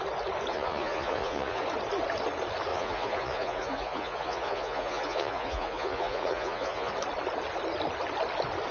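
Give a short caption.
Shallow river water running steadily over rocks and gravel.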